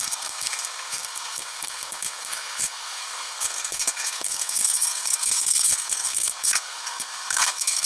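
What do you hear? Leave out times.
Irregular light metallic clicks, taps and scrapes as a brake line is handled and bent with a hand tube bender over the rear axle.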